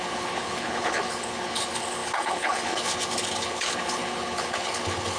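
Small parts being handled at a workbench while a rag wipes dirt out of a motorcycle piston and cylinder: a few light clicks and taps, the sharpest about two and a half seconds in, over a faint steady hum.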